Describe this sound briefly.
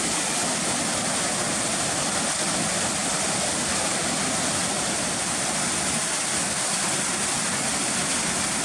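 Water rushing into a lock chamber as the lock fills, pouring through and over the gate and churning in the pool below. The rushing is loud and steady.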